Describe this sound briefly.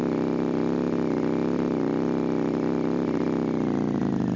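An engine running steadily.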